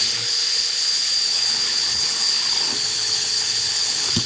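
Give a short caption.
Makita 18V cordless drill boring through the fibreglass side of a boat.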